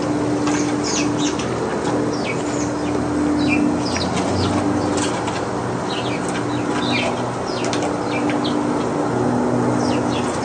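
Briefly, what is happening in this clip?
A flock of house sparrows chirping, many short chirps overlapping irregularly, over a low steady hum.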